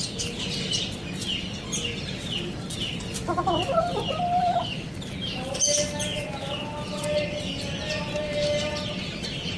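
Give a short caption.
Chickens clucking while foraging.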